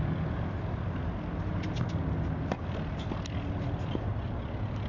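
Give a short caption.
Tennis balls struck by racquets during a doubles rally, heard as scattered sharp knocks over a loud, steady low rumble of background noise.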